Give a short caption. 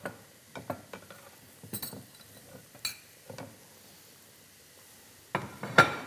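A wooden spoon stirring and scraping chopped tomatoes and peppers in a frying pan, with repeated sharp knocks of utensils against the pan and dishes.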